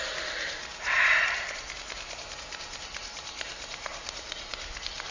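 Palms rubbed briskly together, a soft swishing friction with fine, rapid ticks, and a louder rush of noise about one and a half seconds in.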